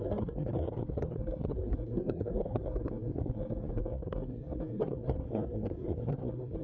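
Honda NC700's parallel-twin engine running as the motorcycle climbs a gravel track, heavily buffeted by wind on the microphone. Scattered sharp clicks from stones and gravel under the tyres.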